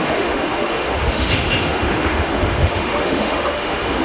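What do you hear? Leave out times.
Steady rush of a river running high and muddy after rain.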